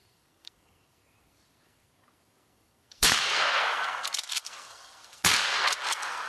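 Two shotgun blasts, the first about three seconds in and the second about two seconds later, each followed by a long echoing decay.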